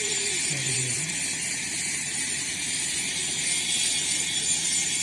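Blades of a tractor-driven chaff cutter being sharpened: a steady metal-on-metal rasping scrape.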